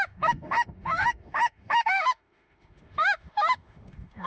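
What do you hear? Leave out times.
Goose honks in a fast, loud series.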